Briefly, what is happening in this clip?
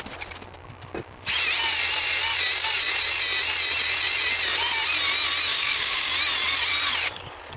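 Metal lathe running while a cutting tool machines the bore of a part held in a four-jaw chuck.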